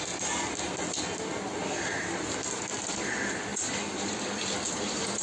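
Fingers sifting through puffed rice (khoi) in an aluminium basin, picking out unpopped paddy grains and husks: a soft rustle with scattered light clicks, the sharpest about three and a half seconds in.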